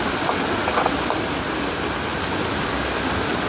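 Battered chicken deep-frying in a large pan of hot oil: a steady sizzle, with a few short clicks about half a second in.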